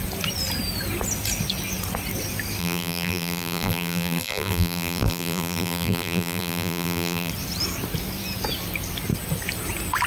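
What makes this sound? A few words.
footsteps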